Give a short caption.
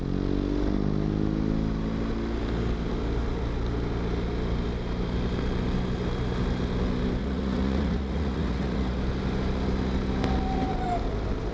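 BMW GS Adventure motorcycle's twin-cylinder engine pulling through the gears.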